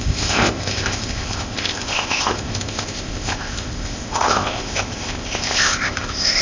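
Soft, scattered rustles and swishes of paper and cardboard as a colouring book and its cover are handled and its pages moved, over a low steady hum.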